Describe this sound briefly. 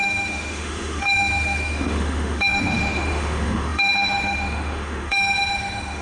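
Level-crossing warning bell ringing.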